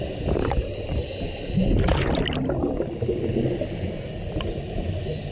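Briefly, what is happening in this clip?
Scuba regulator breathing heard underwater.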